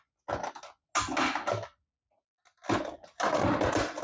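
Plastic lid of a Ninja food processor being pressed and twisted down onto its pitcher to reseat it, giving three bursts of plastic scraping and clicking.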